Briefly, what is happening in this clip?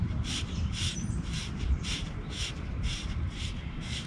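SRAM DUB bottom bracket cup being turned by hand into the frame's threaded shell.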